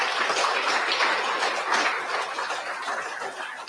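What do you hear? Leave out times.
Congregation applauding.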